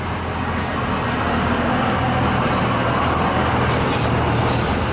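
Strong wind gusting outdoors, a rushing noise that swells over a couple of seconds and then eases, over a steady low rumble.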